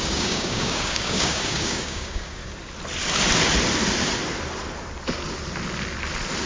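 Small sea waves breaking and washing up a pebble beach, one wave swelling to a louder hiss about halfway through. Wind rumbles on the microphone throughout.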